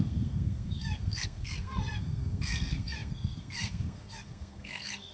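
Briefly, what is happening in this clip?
Birds calling.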